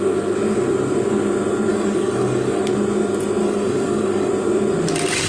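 Sewing machine motor humming steadily while the needle is stopped, then the machine starts stitching again near the end.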